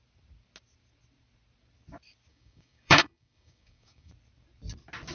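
Hand tools working a metal RC suspension link held in pliers, with a hex driver on its screw: a few faint ticks, one sharp click a little over two and a half seconds in, and a short cluster of handling noises near the end.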